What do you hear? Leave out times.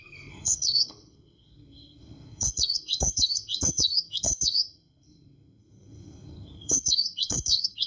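Cinereous tit (gelatik batu) singing.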